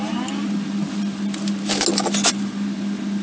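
Sharp clicks of broken lawnmower flywheel pieces knocking together as they are handled and fitted, a cluster about halfway through and one more half a second later, over a steady low hum.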